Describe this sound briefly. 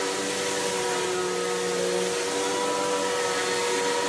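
Tornado CK14/1 upright vacuum cleaner running steadily, its motor giving a continuous whine of several held tones over a rushing airflow.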